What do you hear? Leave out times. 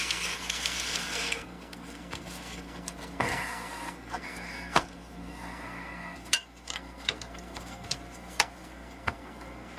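Gloved hands rubbing and knocking on a sheet-metal air handler cabinet while it is wiped clean: scattered sharp clicks and knocks.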